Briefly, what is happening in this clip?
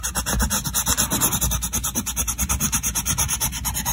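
Colored pencil shading on paper, rapid back-and-forth scratchy strokes, with short pauses now and then.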